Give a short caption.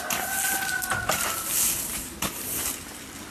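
Long-handled broom sweeping stone patio tiles in repeated hissing strokes, with a couple of sharp knocks of the broom head on the paving.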